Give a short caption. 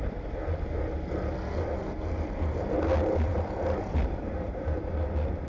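Rocket Racer landing: a steady low rumble of wind and airflow.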